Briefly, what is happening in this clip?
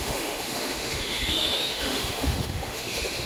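Small waves washing on the shore, with gusts of wind rumbling on the microphone.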